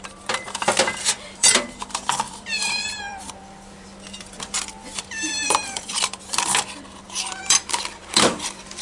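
Cats meowing several times, long wavering calls, mixed with sharp knocks and clatter of paper cups and a plate being handled in a microwave; the loudest knock falls near the end.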